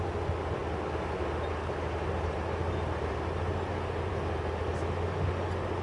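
Steady drone of a truck's engine and road noise heard from inside the cab while driving, with a low, even hum holding throughout.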